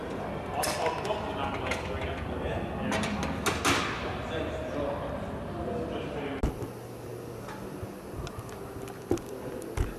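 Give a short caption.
Hand metalworking on a curved aluminium strip.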